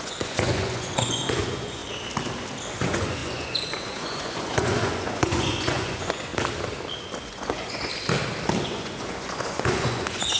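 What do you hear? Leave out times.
Handballs bouncing irregularly on a sports hall floor and being caught as players dribble and pass, many short knocks echoing in the large hall.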